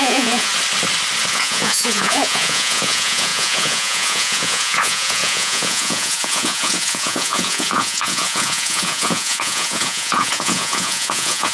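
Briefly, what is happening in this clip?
Buffalo meat sizzling as it fries in a pan, with a spoon or ladle scraping and clicking against the pan as it is stirred.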